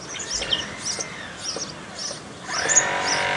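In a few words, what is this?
songbird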